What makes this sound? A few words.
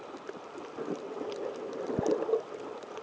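scuba bubbles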